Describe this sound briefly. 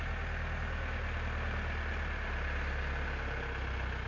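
Tractor engines and pumpkin harvesting machinery running steadily, in several clips that cut abruptly from one to the next, with louder and quieter stretches.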